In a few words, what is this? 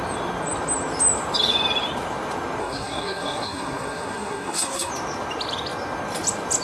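songbird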